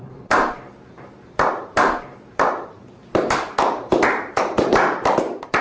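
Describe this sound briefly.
Slow clap.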